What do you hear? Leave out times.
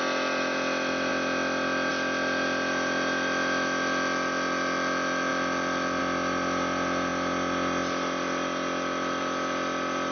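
Air compressor motor running steadily, supplying air to a paint spray gun.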